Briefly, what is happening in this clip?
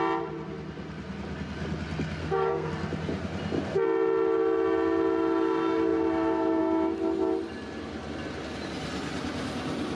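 Air horn of an EMD F-unit diesel locomotive sounding a chord in three blasts.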